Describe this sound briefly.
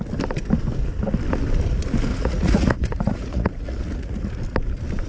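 Wind buffeting the microphone and knobby tyres rumbling over a leafy dirt trail as a cross-country mountain bike is ridden fast downhill, with frequent sharp clicks and clacks of the bike rattling over bumps.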